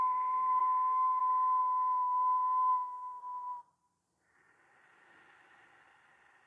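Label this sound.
whistling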